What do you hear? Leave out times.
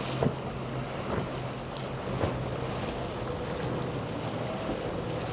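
Waves and surf washing at a rough ocean inlet, with wind buffeting the microphone and a boat's engines running faintly underneath.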